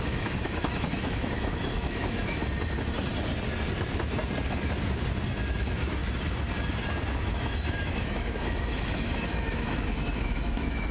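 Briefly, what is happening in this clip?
Freight cars of a long train rolling past close by: a steady, unbroken noise of steel wheels on rail, with faint high tones held over it.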